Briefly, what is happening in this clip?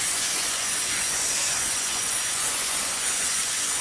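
Handheld heat gun blowing hot air: a steady hiss.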